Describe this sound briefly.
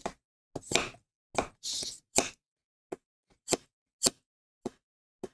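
Small hand plunger pump on the valve of a vacuum storage bag, worked in about a dozen strokes to pull the air out of the bag.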